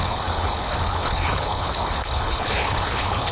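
A single sharp metallic click about halfway through, as the Beretta 21A's tip-up barrel is snapped shut on a round dropped straight into the chamber. A few faint handling ticks follow near the end, over a steady low background rumble.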